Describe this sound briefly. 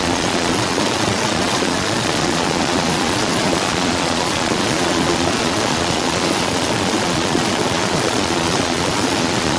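Muddy, rain-swollen stream rushing steadily over a small rocky cascade, a loud even roar of water.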